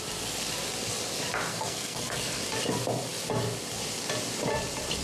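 Finely chopped carrot, cabbage and beans sizzling in hot vegetable oil in a pan as they are sautéed, with several scrapes of a spatula stirring them across the pan.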